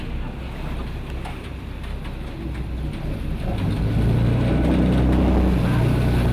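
River shuttle boat's engine running, a steady low hum that grows louder about halfway through.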